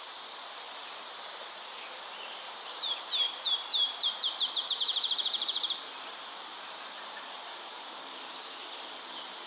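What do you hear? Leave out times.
Steady high-pitched drone of crickets and other insects.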